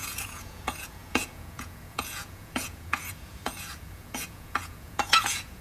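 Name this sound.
spoon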